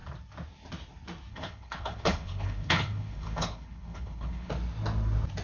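Small screwdriver undoing the captive screws of a MacBook's memory cover in the battery bay, with irregular small clicks and light knocks as the screws turn and the cover is handled.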